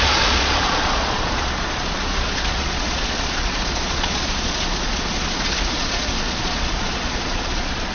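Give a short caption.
A vehicle passing on a wet road.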